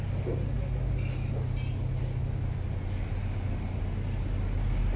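A steady low mechanical rumble, growing slightly louder near the end.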